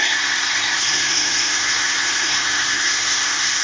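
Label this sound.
angle grinder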